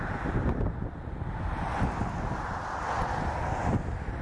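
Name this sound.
wind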